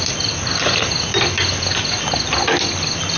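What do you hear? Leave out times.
Night crickets chirping steadily in high, evenly pulsing trills, at least two voices at different pitches. Scattered light clicks and taps sound over them.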